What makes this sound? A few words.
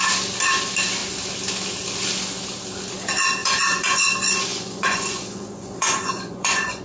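frying pan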